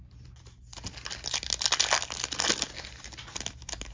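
Foil wrapper of a Panini Prizm trading-card pack being pulled open, crinkling, starting about a second in.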